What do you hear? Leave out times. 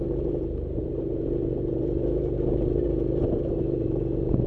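Honda NC700 motorcycle's parallel-twin engine running steadily at low speed while riding a rough dirt track. The engine note dips and picks up a little a couple of times, with light knocks and rattles from the bike over stones.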